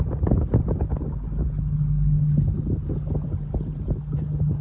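Small boat under way on calm water: wind buffets the microphone over a low rumble of water and hull. A steady low motor hum comes in about one and a half seconds in and drops away near the end.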